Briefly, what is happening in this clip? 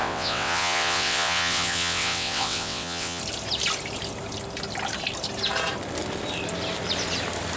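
Handfuls of fresh watercress rustling and being pushed down into a large aluminium pot of hot water, with the water splashing and bubbling.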